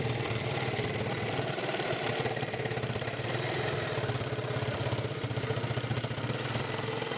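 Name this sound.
reciprocating saw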